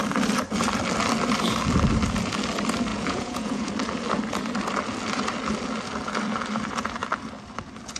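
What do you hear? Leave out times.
Electric unicycle rolling along a gravel path.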